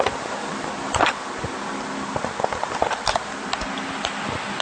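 Handling noise of a phone being moved about: scattered sharp clicks and knocks, about eight of them, over a faint steady hiss.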